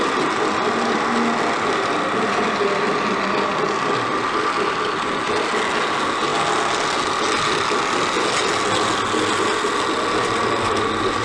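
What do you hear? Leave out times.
Model railway train running on its track: a steady mechanical whir from its small electric motor and wheels.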